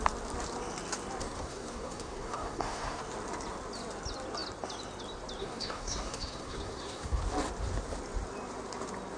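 Honeybees of a swarm buzzing in the air around the hive-site branch. Midway a string of about ten quick, high, falling chirps sounds over the hum, with a few scattered clicks.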